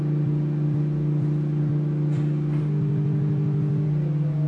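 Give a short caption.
A steady low drone of held tones.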